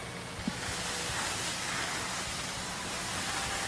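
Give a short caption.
Steady rushing hiss of skis sliding over packed snow.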